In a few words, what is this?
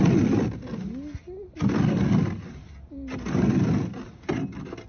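shovel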